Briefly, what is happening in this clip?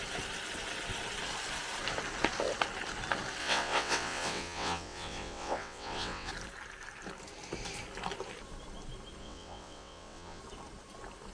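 Vegetable curry sizzling and bubbling in a pot on a camp stove, with a spoon stirring and clicking against the pot.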